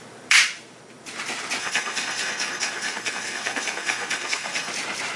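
Plastic shaker bottle of drink mix: one sharp click as the lid is closed about half a second in, then the liquid shaken hard in a rapid, even sloshing rhythm for about four seconds.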